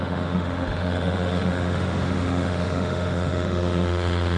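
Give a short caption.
A 1985 Mercury 9.8 HP two-stroke outboard motor running steadily in the water, pushing a small aluminium boat. It holds one steady speed with no misfires or stalls, on its test run after the power head was refitted with new gaskets.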